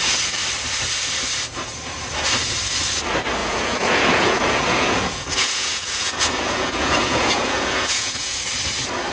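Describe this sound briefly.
Oxy-fuel cutting torch hissing as it cuts a traced circle out of steel plate. The hiss stops and starts again several times.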